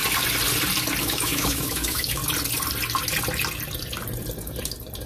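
Kitchen faucet running into a glass bowl of raw shrimp, the water splashing over and into a stainless steel sink as the shrimp are rinsed. The running water gets quieter near the end.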